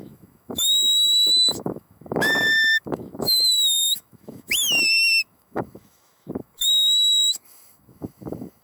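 Sheepdog handler's whistle giving five short commands: mostly steady high blasts, one lower note and one that jumps up and then drops, with bursts of low noise in between.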